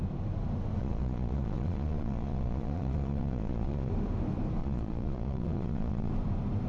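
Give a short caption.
Heavy farm machinery running steadily: a continuous engine drone with a dense low rumble that holds level throughout.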